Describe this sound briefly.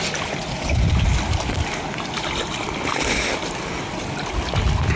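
Shallow stream water sloshing and trickling as people wade through it and handle a fishing net, with a few small splashes and low rumbles that come and go.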